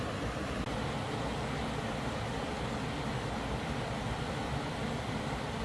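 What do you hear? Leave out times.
Water rushing steadily over a small rock waterfall on a river.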